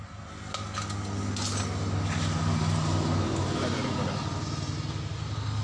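A motor running steadily with a low, even hum and a faint hiss on top.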